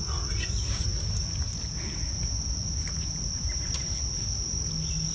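Insect chorus holding one steady, high-pitched tone, with a low rumble underneath.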